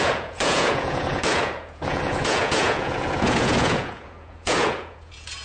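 Close gunfire: about seven loud shots at uneven intervals, each dying away briefly.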